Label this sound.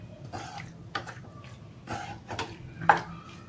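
spatula stirring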